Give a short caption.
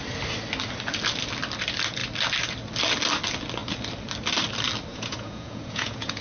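Foil trading-card pack wrapper being torn open and crinkled by hand.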